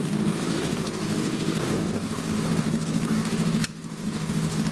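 1972 Evinrude 4 hp Lightwin twin-cylinder two-stroke outboard running steadily, its cover off, a minute into a cold start after a couple of years unused. About four seconds in there is a sharp knock as the cover is set back on, and the sound drops briefly before building back.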